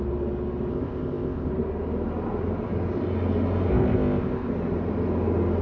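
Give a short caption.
Steady drone of the Diamond DA40's single piston engine and propeller heard inside the cabin on approach, starting abruptly after a near-silent first moment.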